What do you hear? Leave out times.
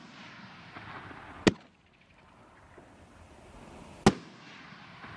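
A 500-gram, 9-shot consumer firework cake (World Class 'Migraine') firing its shots.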